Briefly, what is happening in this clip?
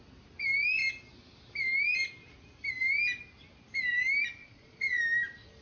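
Guira cuckoo (anu-branco) calling.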